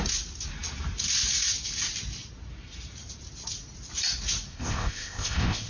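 Soft, irregular rustling and shuffling of a person moving and turning on the spot: footsteps and clothing rustle, with no steady tone.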